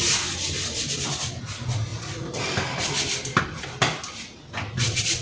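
Hands kneading dough for roti at a kitchen counter: soft, uneven rubbing and scraping, with a few light clicks.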